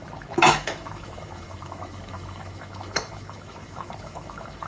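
A spoon knocks against a stainless steel cooking pot twice, a loud ringing clank under a second in and a smaller clink about three seconds in, over the faint crackle and bubbling of a simmering curry.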